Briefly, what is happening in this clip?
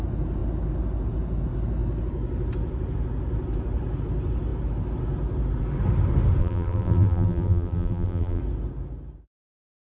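Steady low road and engine rumble inside a moving car's cabin.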